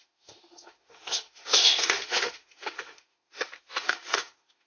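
Baby stroller being unfolded and handled: irregular plastic-and-metal clatters and rattles in short bursts, the loudest a bit under two seconds in.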